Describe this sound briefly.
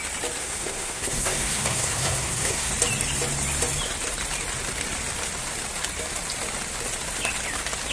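Rain falling steadily as an even hiss.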